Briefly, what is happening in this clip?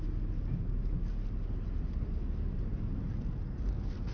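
Steady low rumble of road traffic and vehicles moving nearby.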